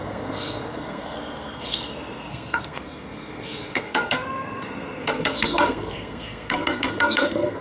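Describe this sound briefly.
A steel screwdriver tip clicks and scrapes against the aluminium body of a chainsaw carburetor as it is worked into the ports. The contacts come in quick bursts of sharp clicks, several groups of five to eight.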